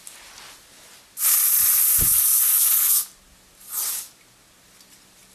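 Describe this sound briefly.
Bursts of hissing.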